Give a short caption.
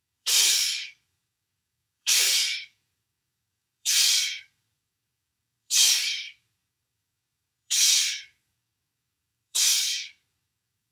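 Slow breath of fire.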